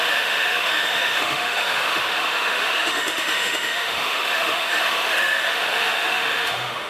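Kenwood electric hand mixer running steadily, its beaters mixing flour into egg batter in a glass bowl, with a thin motor whine over the whirr. It fades out near the end.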